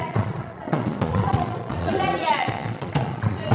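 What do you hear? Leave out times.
Volleyballs repeatedly struck and bouncing in many short thuds, mixed with several players' voices calling and chattering in a large sports hall.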